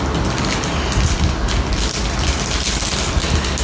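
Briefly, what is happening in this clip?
Crinkling and rustling of a paper guitar-string envelope being handled and opened.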